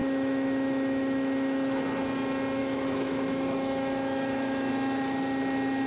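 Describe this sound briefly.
Forklift battery-changing machine running, a loud steady electric drone with a strong even pitch.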